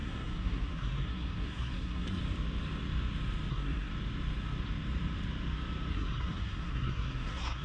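Steady low outdoor rumble with a hiss above it, the kind wind on the microphone and far-off traffic make, with no clear single event.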